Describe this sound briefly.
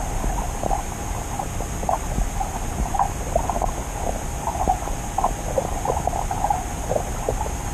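Underwater sound picked up by a submerged camera: a dense run of faint, irregular clicks and crackles over a steady hiss.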